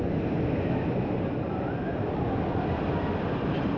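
Steady, loud rumbling noise with faint voices under it.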